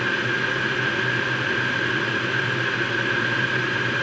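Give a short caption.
Steady cockpit noise of a Learjet 35A's twin Garrett TFE731 turbofans and airflow at cruise: an even rush with a constant high whine and a low hum.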